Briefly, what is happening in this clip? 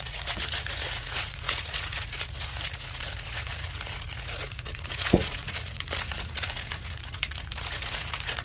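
Small plastic bags of diamond-painting drills crinkling as they are handled and gathered up.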